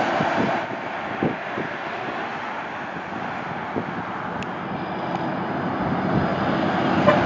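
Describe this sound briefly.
Tractor-trailers driving past.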